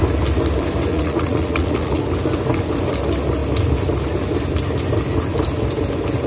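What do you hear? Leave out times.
Water pouring from the dispenser into a GE 15 kg top-load washing machine while its basket of wet towels turns, a steady splashing over the low hum of the machine's drive, during the washer's intermediate spin leading into the rinse fill.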